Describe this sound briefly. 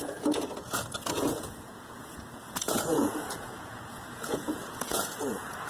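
A knife sawing at a thick insulated power cord on an appliance: scattered sharp clicks and knocks, with a few short creaking squeaks that slide in pitch.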